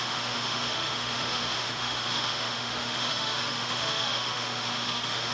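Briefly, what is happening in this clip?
Film projector running: a steady mechanical whir with a low hum and a high whine, unchanging throughout.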